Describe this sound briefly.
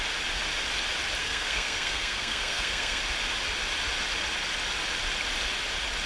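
Fast, shallow river water rushing steadily over rocky riffles around the wader.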